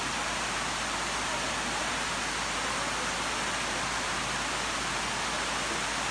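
Heavy rain pouring down steadily on a tent roof, an even hiss.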